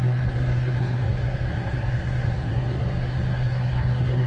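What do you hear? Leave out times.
An engine running steadily: a constant low hum with a few faint, steady higher tones and no change in speed or load.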